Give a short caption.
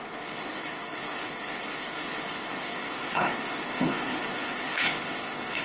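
A few sharp wooden knocks from a rolling pin being handled and set down on the worktop while puff pastry dough is rolled out. There are five knocks.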